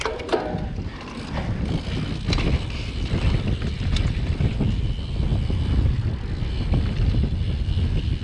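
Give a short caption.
Wind buffeting an action camera's microphone over the rumble of mountain-bike tyres on a dirt singletrack, with scattered rattles and knocks from the bike over roots and bumps.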